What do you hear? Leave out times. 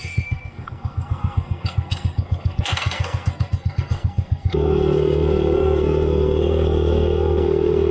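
Small dirt bike engine, first ticking over with an even low pulsing.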